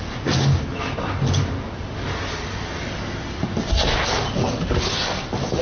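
Soft handling noises: a paper towel wiping and rustling over a wooden cedar chest, with two louder short bumps, about half a second in and about three and a half seconds in, as she shifts and knocks lightly against the chest.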